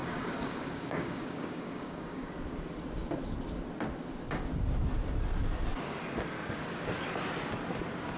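Several sharp knocks and taps on a stainless steel work table as dough is handled and a bowl is moved, over steady outdoor background noise with a louder low rumble around the middle.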